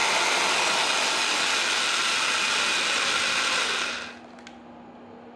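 Rockwell 4150J1 3/8-inch corded drill running free with no bit, held steady on its variable-speed trigger. The trigger is released about four seconds in and the motor stops.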